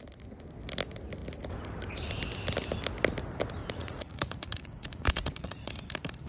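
Wood campfire crackling, with irregular sharp snaps and pops several times a second.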